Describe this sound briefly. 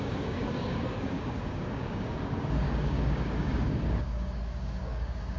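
Freight train rolling past: steel wheels on rail and the rattle of empty flatcars, a loud mixed rumble.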